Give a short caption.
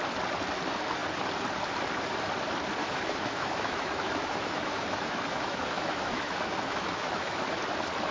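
Small rocky woodland brook flowing over stones in a low cascade: a steady, faint rush of running water.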